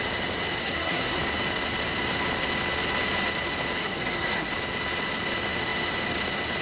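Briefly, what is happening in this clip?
Helicopter in flight heard from inside the cabin: a steady, dense rush of rotor and engine noise with a constant high whine over it.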